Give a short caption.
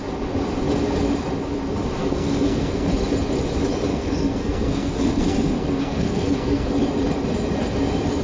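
Indian Railways ICF passenger coach running along the track: a continuous wheel-on-rail rumble with a steady low hum and a few clacks.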